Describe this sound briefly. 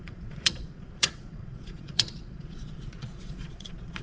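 Dashboard toggle switches for an aftermarket light bar and spot lights being flipped.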